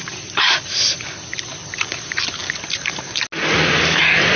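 Close-up mouth sounds of a person eating: chewing and short smacking or crunching bursts. About three and a half seconds in the sound drops out briefly, and a faint steady hum follows.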